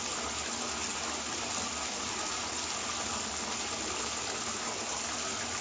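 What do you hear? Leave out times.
Bathtub tap running steadily, water gushing into the tub without a break.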